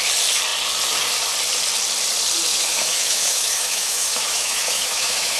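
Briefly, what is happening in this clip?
Masala frying in a pan, a steady sizzle throughout, stirred with a wooden spatula.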